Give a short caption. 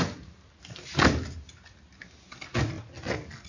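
Cardboard parts box being opened: packing tape cut and torn and the flaps pulled apart, heard as a few short tearing and scraping sounds with small knocks.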